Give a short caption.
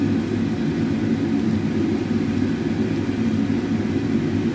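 Steady low whirring hum of a kitchen fan.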